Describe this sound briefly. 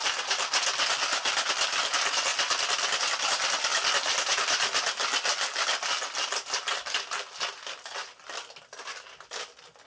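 Ice rattling hard inside a metal cocktail shaker as a drink is shaken vigorously on ice: a fast, even clatter of ice against the tin.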